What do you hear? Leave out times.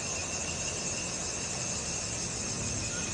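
Steady insect chorus of many chirping and trilling insects.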